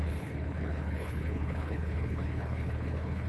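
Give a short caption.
Volvo B7R coach's diesel engine and road noise, a steady low drone heard from inside the passenger cabin while the bus is under way.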